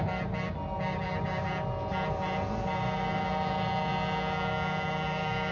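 Truck air horns held on together in a steady multi-tone chord. About three seconds in, the chord changes and higher tones join.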